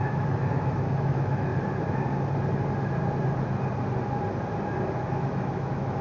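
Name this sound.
machine hum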